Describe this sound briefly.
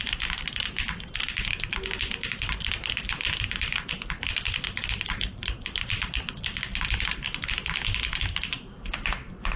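Fast, continuous typing on a NingNing60 mechanical keyboard with lubed Gateron Milky Yellow Pro linear switches, CRP keycaps, an aluminium plate and gummy O-ring mounting, a creamy, slightly pingy sound.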